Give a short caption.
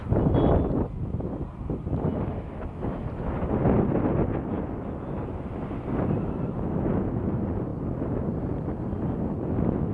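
Outdoor rumble with wind buffeting the phone's microphone.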